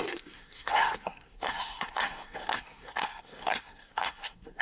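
A knife chopping food in steady, regular strokes, about two a second, each one a sharp strike.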